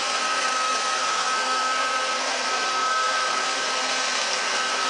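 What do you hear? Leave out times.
Hair dryer blowing steadily: a loud rush of air with a steady high whine from its motor.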